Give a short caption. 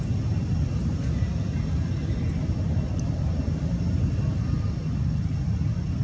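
Steady low rumble of background noise, loudest in the bass, with a few faint scattered ticks.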